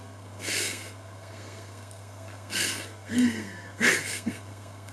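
A woman's breathy, snorting laughter in a few short bursts, over a steady low electrical hum.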